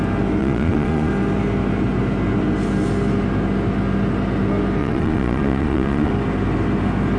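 Piling rig drilling with its auger: the rig's engine and drive run steadily as the auger turns down into the ground. There is a short hiss about two and a half seconds in.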